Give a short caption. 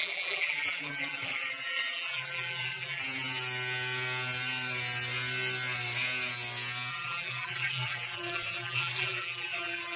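Cordless angle grinder with a thin metal cutting disc slicing through mild steel sheet. It runs steadily with a motor hum and the high hiss of the disc on the steel, its pitch wavering as the grinder is rocked back and forth along the cut.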